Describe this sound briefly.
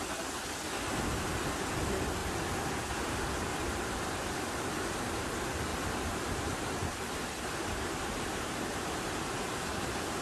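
Extremely heavy monsoon rain pouring down: a loud, steady rush of water.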